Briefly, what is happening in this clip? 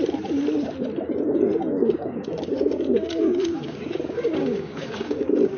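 Domestic Andhra high flyer pigeons cooing continuously, several birds calling over one another.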